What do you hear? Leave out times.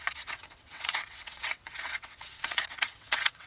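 Old lined paper being torn and handled by hand: a run of short, irregular rips and crinkles.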